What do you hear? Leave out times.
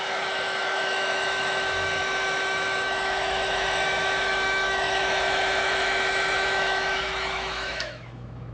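Electric heat gun blowing hot air over freshly poured resin to blend and marble the pigments.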